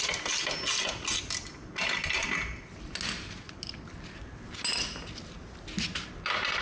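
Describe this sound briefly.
Metal hand tools clinking and clattering in several short bursts of sharp clicks, as they are handled while the motorcycle's rear wheel is being taken off.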